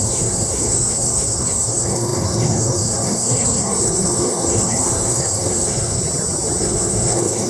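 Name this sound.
insects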